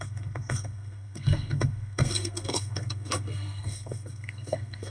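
Scattered light clicks and taps from a computer drawing setup, the sharpest about three seconds in, over a steady low hum.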